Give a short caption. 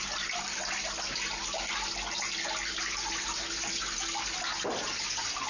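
Decorative rock-wall waterfall fountain: water trickling and splashing steadily down the rock face into the aquarium pool below.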